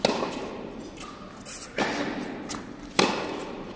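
Tennis balls being struck by a racket and bouncing on an indoor court: three sharp pops, each followed by the echo of a large hall.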